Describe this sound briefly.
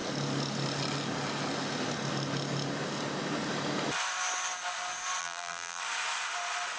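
Wood lathe spinning a resin and jarrah bowl while a hand-held turning tool cuts its rim: a steady scraping hiss of the cut over the hum of the lathe.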